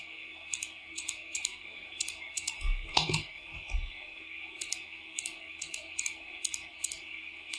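Computer mouse clicking, about two clicks a second, with a couple of low soft thumps around three and four seconds in.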